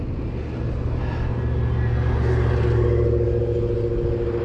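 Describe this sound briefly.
Motor vehicle engines and road noise, with wind buffeting the microphone.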